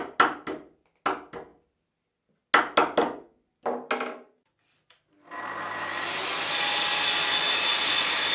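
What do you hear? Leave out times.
A steel hammer drives wooden wedges into through-joints in ash boards.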